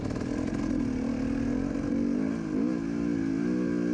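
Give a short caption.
Dirt bike engine running under constantly changing throttle.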